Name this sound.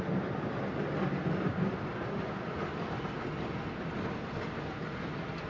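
tram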